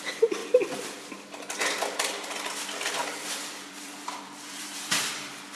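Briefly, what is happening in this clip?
Plastic Kinder eggs clicking and knocking against each other and a wooden bowl as a child's hand rummages through them, a scatter of small irregular clicks over a faint steady hum.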